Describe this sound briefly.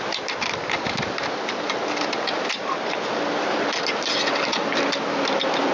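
Scattered light metallic clicks and taps over a faint hiss, from a screwdriver and parts being handled around a chainsaw's clutch and oil-pump drive.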